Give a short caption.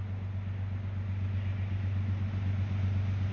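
Amtrak GE B32-8WH diesel locomotive approaching with its engine drone growing louder.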